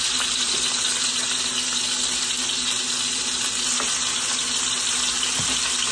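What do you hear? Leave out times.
Food sizzling steadily in a hot pan, with a few light knocks of a utensil.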